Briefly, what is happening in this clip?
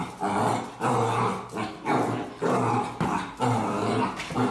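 A black puppy barking at its own reflection in a mirror.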